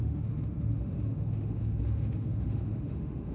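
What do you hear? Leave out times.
Scania DC13 inline six-cylinder diesel of a Scania K400 coach, heard from inside the coach while driving: a loud, low drone whose note rises and falls.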